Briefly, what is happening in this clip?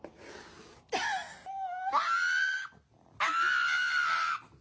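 Pug dog screaming.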